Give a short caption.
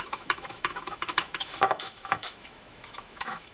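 Light, irregular clicks and taps of small metal fishing-reel parts being handled and set down during reassembly of a baitcasting reel.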